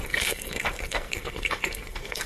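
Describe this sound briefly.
Close-miked eating of spaghetti in tomato sauce: slurping in noodles and chewing, with many small wet mouth clicks and smacks.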